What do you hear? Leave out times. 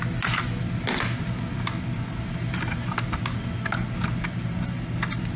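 Irregular clicks and light knocks of small computer hardware being handled as the SO-DIMM RAM module is unclipped and lifted out of a mini PC's motherboard.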